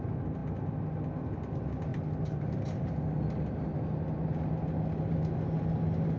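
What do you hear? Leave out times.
A Neoplan Starliner coach's MAN D2066 turbo-diesel engine runs steadily while under way, heard from inside the cabin. Frequent rattles and clicks come from the bodywork and interior fittings.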